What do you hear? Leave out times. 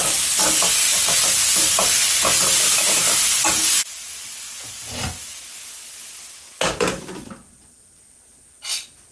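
Food sizzling in a hot pan while a spoon stirs it, with scrapes and knocks against the pan.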